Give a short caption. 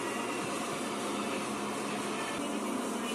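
Steady rushing air of powder-coating equipment: a powder-coating spray gun blowing powder onto a cast-iron engine cylinder barrel.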